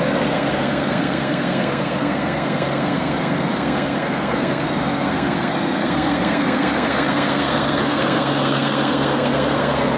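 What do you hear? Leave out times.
Denyo 18 kVA silent diesel generator set, its three-cylinder diesel engine running steadily.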